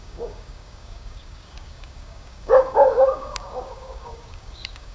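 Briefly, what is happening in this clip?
A dog barking in short runs of several barks each, with four louder runs spread through and quieter barking in between.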